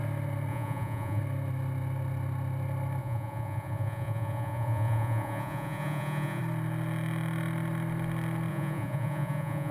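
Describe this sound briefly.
Kawasaki Concours 14's inline-four engine running under way at road speed, heard from on the motorcycle along with wind and road noise.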